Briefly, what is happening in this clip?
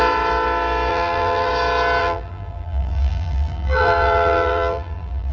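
EMD SD70M-2 diesel locomotive's horn sounding several tones at once in a long blast, a short blast and another long blast, over the low rumble of its diesel engine.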